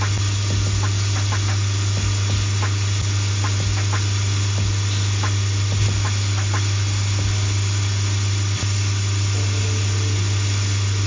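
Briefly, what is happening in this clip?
Cobbler's finishing machine running with a steady low hum while the edge of a leather sole is held against one of its spinning wheels.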